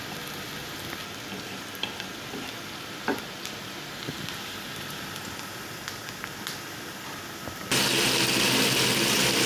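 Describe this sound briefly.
Chopped onion frying quietly in a non-stick pan, with light taps of a wooden spatula.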